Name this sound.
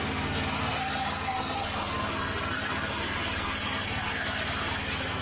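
motor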